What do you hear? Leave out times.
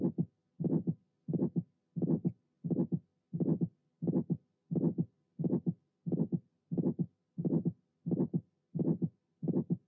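Recorded heart sounds of early aortic stenosis with thickened but still mobile valve cusps: the first heart sound, straight after it an ejection click.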